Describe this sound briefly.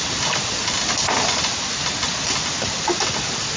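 Knife cutting ripe mangoes and slices being set down on banana leaves: a handful of short, sharp clicks and light taps, with a faint steady high hiss behind them.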